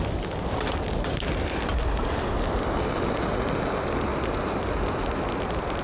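A few sharp clicks, the loudest a little under one and a half seconds in, then a steady hiss as a lighter's flame is held to the tinder in a small wood-burning box stove.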